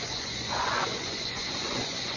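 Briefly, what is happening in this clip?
Steady, high-pitched buzzing of an insect chorus.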